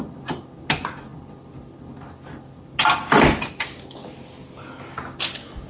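Sharp clicks and knocks of zip ties being snipped and plastic packing parts handled inside a small 3D printer: a few single clicks at first, a louder cluster of knocks about three seconds in, and a couple more clicks near the end.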